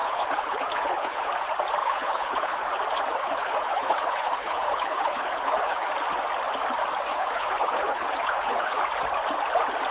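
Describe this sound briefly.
Spring-fed stream flowing and rippling over stones in a shallow channel, a steady rush of running water.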